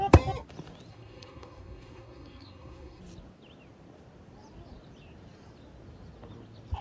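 Farmyard animal sounds: pitched calls at the start and one sharp, loud knock under half a second in, then faint bird chirps over low outdoor background, and a short call with a thump near the end.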